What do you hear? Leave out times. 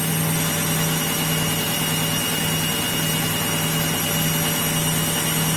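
Indesit front-loading washing machine in its spin cycle with an unbalanced load.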